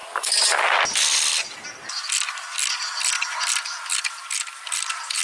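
Hand wrench turning the threaded rods of coil spring compressors on a car suspension strut, compressing a new heavy-duty coil spring: a run of irregular metal clicks and scrapes. A loud burst of noise comes a little over half a second in.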